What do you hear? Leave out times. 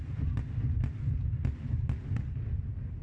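Daytime fireworks display: dozens of sharp bangs from aerial shells bursting in quick succession over a continuous low rumble.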